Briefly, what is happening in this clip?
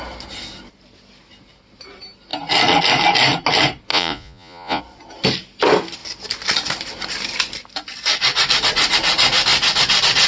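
Hand file scraping in quick, even back-and-forth strokes along the rusty metal haft of an antique hammer axe.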